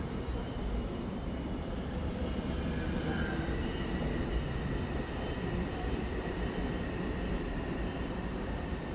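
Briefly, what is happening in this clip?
Taipei Metro electric train pulling into an elevated station and braking to a stop.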